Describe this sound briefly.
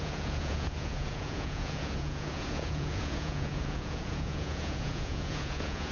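A sportfishing boat's engines running hard at speed, a steady low drone, over the rush of the wake churning behind the stern and wind buffeting the microphone.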